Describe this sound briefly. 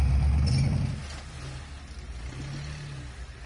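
A Jeep Wrangler's engine revs in short, repeated surges that rise and fall as it crawls slowly over large rocks.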